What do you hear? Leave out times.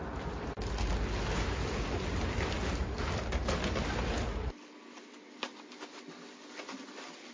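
Plastic film crinkling and crackling around a Zinus hybrid spring mattress as it unfolds and the wrap is pulled off.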